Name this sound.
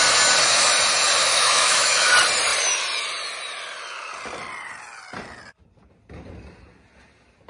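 circular saw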